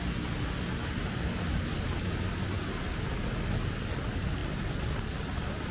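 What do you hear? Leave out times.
Road traffic on a wet street in the rain.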